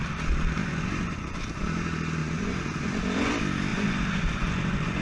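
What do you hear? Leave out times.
Honda CRF250R dirt bike's single-cylinder four-stroke engine riding over rough grass track, its pitch rising and falling over and over with throttle and gear changes. Scattered knocks and rattles from the bike over bumps.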